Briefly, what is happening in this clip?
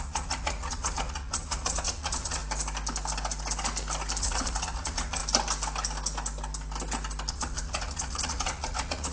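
Continuous fast typing on a Razer Huntsman Elite with purple Razer opto-mechanical switches, giving a dense run of light, clicky keystrokes.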